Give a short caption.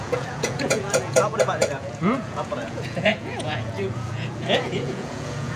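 Indistinct background voices of a group at a meal over a steady low hum.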